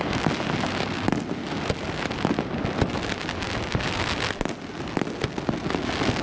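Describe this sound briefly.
Fireworks display going off: many irregular sharp bangs from bursting shells over a continuous crackling hiss.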